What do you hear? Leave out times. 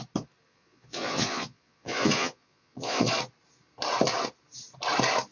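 Shrink-wrapped 2014 Topps Tier One baseball card boxes being lifted off a stack and handled.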